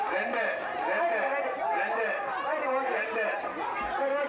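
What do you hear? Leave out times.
Crowd chatter: many voices talking and calling out at once, overlapping.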